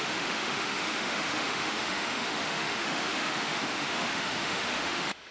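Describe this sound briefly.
A waterfall cascading over rock ledges into a pool makes a steady, loud rush of falling water.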